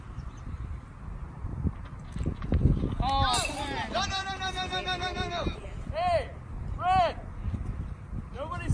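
High-pitched voices shouting short calls across a ball field, with one longer held call about four seconds in and more short shouts near the end, over wind buffeting the microphone.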